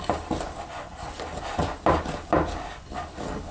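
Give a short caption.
Wooden spoon stirring a thick mixture of butter, peanut butter and sugars in a mixing bowl, creaming it by hand. The spoon scrapes and knocks irregularly against the bowl.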